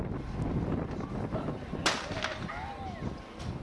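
Starting gun firing a single sharp shot about halfway through to start a 400 m race, with a fainter crack just after it, over steady wind rumble on the microphone.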